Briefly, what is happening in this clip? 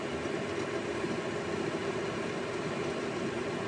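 Metal lathe turning a steel tie-rod ball stud, the cutting tool shaving the ball with a steady machining noise.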